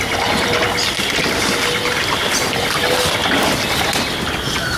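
Pigs rooting through garden soil with their snouts and chewing what they dig up: scattered soft crunches and clicks.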